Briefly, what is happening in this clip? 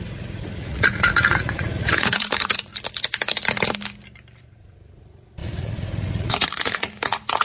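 A car's tyre rolling slowly over objects on concrete and crushing them: the engine runs low while the objects give way in runs of sharp crackling and snapping, in several short takes cut together.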